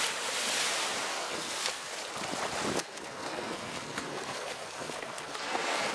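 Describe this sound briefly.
Small waves breaking and shallow surf washing, with wind buffeting the microphone.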